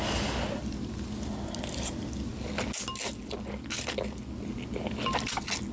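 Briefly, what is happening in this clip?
Close-miked eating of chicken noodles.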